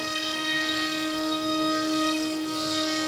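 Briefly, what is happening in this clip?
HSD spindle on a ShopSabre CNC router whining steadily as it routes pre-finished maple plywood, with a hiss of cutting and dust-collection airflow that rises and falls over it.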